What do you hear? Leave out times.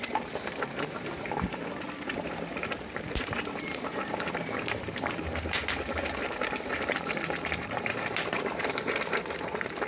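Pot of bean stew boiling hard over a wood fire, bubbling steadily, with scattered sharp clicks throughout and a few louder ones.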